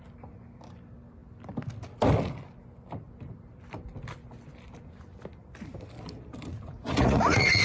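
A large plastic trash can is tipped over and hits the concrete driveway with one loud thunk. Near the end comes a burst of noise and high, whining animal cries.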